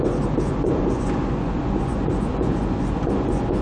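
Marker pen writing on a whiteboard: faint scratching strokes broken by small irregular taps as letters are formed.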